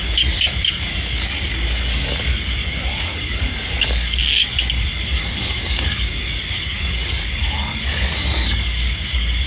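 Night insects chirring steadily. A few short clicks and rustles come through near the start and again about three and a half seconds in, as hands handle and tear at roasted fish.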